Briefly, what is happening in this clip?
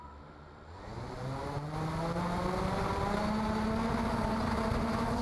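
MJX Bugs 3 quadcopter's four brushless motors spinning up from rest.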